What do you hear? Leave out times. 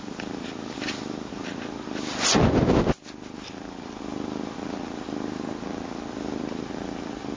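Kitten purring steadily and continuously.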